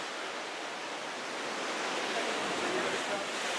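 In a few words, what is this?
waves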